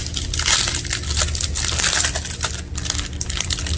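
Thin clear plastic wrapper crinkling and tearing as hands peel it off a stack of trading cards, a run of quick, irregular crackles.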